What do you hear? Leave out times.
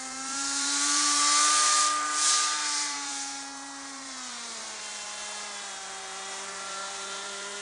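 Electric motor and propeller of a radio-controlled paramotor, a buzzing whine whose pitch sags and climbs again several times as the throttle changes.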